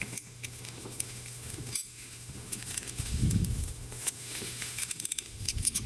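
Small metallic clicks and clinks of a carburetor slide, return spring, jet needle and retaining plate being handled and fitted together by gloved hands, irregular and scattered.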